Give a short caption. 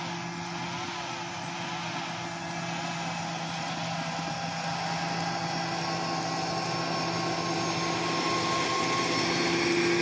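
Caterpillar motor grader's diesel engine running steadily under load as its blade scrapes and pushes loose gravel, growing louder as the machine comes close.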